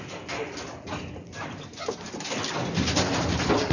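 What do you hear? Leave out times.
Mandarin ducks calling among themselves while moving about.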